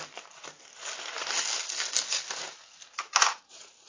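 Plastic bubble wrap crinkling and rustling as hands pull it open, with a louder crinkle about three seconds in.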